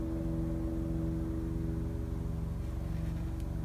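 Steady low hum made of several steady tones, unchanging throughout, with no handling noises.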